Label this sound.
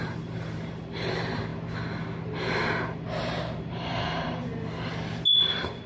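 breathing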